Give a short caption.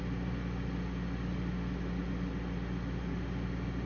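An older vehicle's engine idling steadily while it warms up after a cold start.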